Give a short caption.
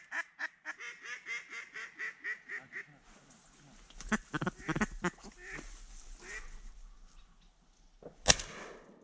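A duck call blown in several runs of rapid quacks, imitating a hen duck to draw a circling duck in over the decoys.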